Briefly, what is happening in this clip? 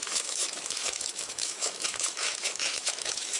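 Clear plastic bag wrapping a magazine crinkling and crackling as it is handled and opened to get at the trading cards inside.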